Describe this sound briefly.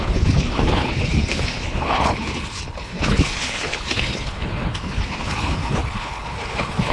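Riding noise of a Santa Cruz Hightower mountain bike on a dirt and grass trail: wind buffeting the rider-mounted action camera's microphone over the tyres rolling, with frequent small knocks and rattles from the bike.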